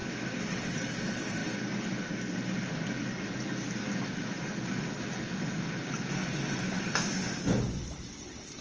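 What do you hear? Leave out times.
Steady rush of water churning in a wet bench's quick dump rinse (QDR) tank during its rinse cycle.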